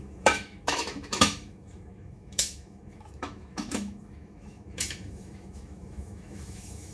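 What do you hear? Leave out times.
Chrome 1976 Swan automatic DeLuxe electric kettle being handled: a run of sharp metal knocks and clinks as it is set down.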